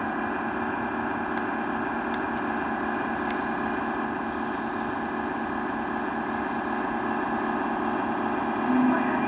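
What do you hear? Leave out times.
RC model work boat with grab crane running, a steady mechanical hum with a few light clicks.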